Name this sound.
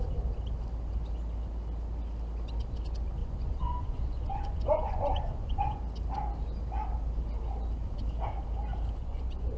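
birds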